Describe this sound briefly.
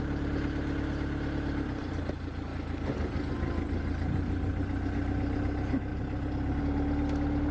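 Narrowboat diesel engine running.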